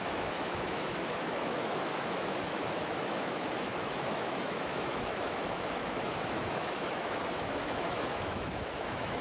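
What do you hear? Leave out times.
River rapids rushing steadily over rocks, a constant even rush of white water.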